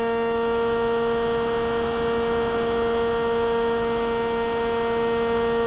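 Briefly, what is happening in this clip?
Motor and propeller of an XE2 flying-wing RC plane, heard from its onboard camera, holding one steady pitch at a constant throttle, over the rush of air past the airframe.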